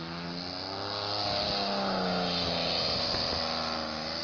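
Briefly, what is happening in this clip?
Pickup truck engine revving up and down several times while the rear tires spin and squeal on pavement.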